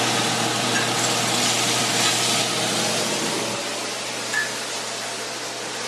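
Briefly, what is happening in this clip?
Thin smash-burger patties with cheese and onions sizzling in a hot cast-iron skillet: a steady frying hiss with a low hum underneath.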